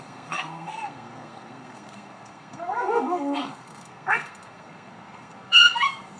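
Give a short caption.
A husky and a puggle barking and yipping in play.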